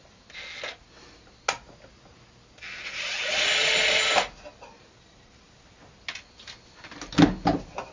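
Small handheld electric screwdriver running for about a second and a half, backing a screw out of a rack unit's front panel, with a couple of short bursts before it. Several sharp clicks and knocks of screws and parts being handled follow near the end.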